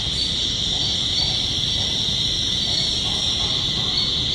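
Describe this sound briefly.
Dusk chorus of tropical forest insects: a dense, steady, high-pitched shrilling.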